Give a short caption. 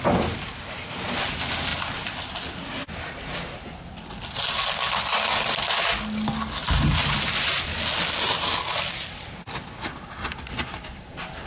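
Plastic cling film crinkling and crackling as it is stretched over and wrapped around a springform cake pan.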